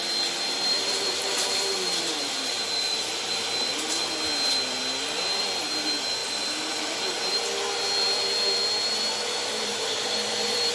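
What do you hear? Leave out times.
Upright vacuum cleaner running steadily over a shag rug: a constant motor whine.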